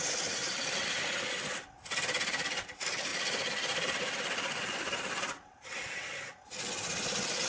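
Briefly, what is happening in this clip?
A turning gouge cuts into a log spinning on a wood lathe, giving a steady rough cutting noise as shavings come off. The noise breaks off abruptly for a moment several times.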